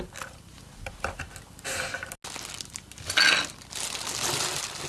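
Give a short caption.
A knife chopping walnuts on a wooden cutting board, a run of quick sharp knocks.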